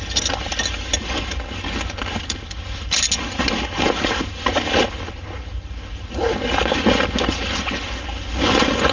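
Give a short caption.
Irregular rustling and scraping with scattered sharp clicks and some light metallic jingling, the sound of camp gear being handled while a tarp shelter is pitched.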